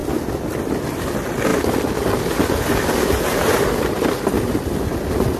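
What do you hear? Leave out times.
Steady rumble of a vehicle driving along a snow-covered road: tyre and wind noise with no clear engine note, plus a few brief knocks.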